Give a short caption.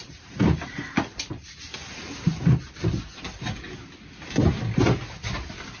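Split firewood being handled at a wood stove.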